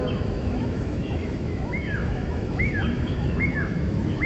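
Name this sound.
bird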